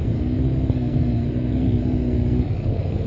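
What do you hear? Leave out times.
Motorcycle engines running together in a group ride, a steady low rumble, with short horn toots now and then.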